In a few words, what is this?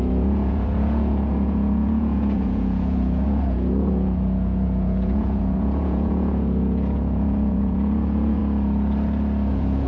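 ATV engine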